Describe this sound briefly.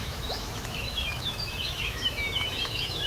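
Several small birds singing and chirping at once.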